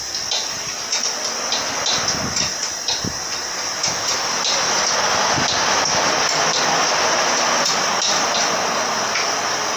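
Oil dripping from a scooter's engine into a pot beneath it while the oil drains during an oil change: faint, irregular ticks about two a second, over a soft hiss that swells in the middle.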